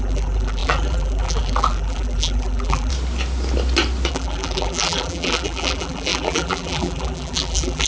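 A man chewing seafood close to the microphone: irregular wet smacks and crunchy clicks, over a low steady hum that fades out about halfway through.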